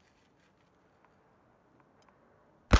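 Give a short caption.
A single AR-15 rifle shot, with a short metallic ring trailing off right after it, typical of a bullet striking a steel target.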